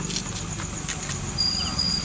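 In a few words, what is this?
engine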